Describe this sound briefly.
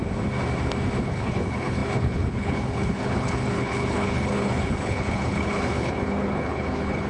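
Boat engine running steadily, a constant drone with a thin high whine over it.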